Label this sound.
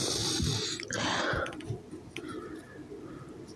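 sigh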